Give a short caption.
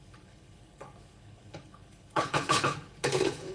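A spoon clinking and scraping in a pan of chicken gravy while it is stirred.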